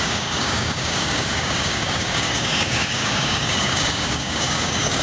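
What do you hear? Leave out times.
Freight train of covered hopper wagons rolling past: a steady, loud rumble of the wagons, with a faint high wheel squeal that comes and goes.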